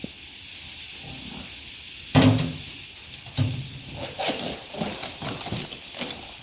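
A steel tap holder with its tap knocks down once onto a steel tool cabinet about two seconds in. A run of lighter metal clicks and clatters follows as it is handled, over a steady background hiss.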